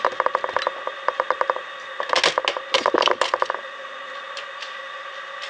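Plastic laptop bottom cover being pried and lifted off: a quick run of small clicks, then a louder flurry of cracks and clatter about two seconds in as the panel comes free.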